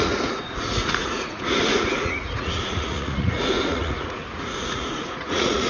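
A person breathing, soft breaths swelling and fading about every two seconds.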